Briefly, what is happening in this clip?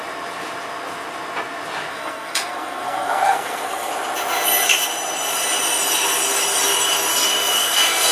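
Bandsaw cutting off the protruding end of the wooden wedge and axe handle.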